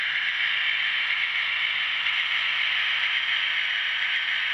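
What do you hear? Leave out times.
Steady mechanical whirr of small model-train motors and gears running on an OO gauge layout.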